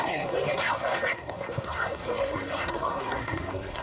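Many women's and children's voices calling out and chattering at once during a group game, several voices overlapping.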